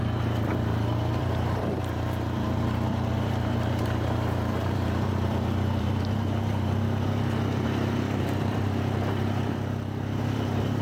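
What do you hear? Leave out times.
ATV engine running steadily as the quad rides along a gravel road, with a thin high whine over the engine note.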